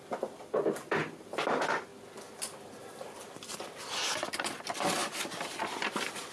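Handling noise from a micrometer being set on three-wire thread-measuring wires over a threaded steel part, with the lathe stopped: a few sharp clicks and knocks in the first two seconds, then rustling and light tapping.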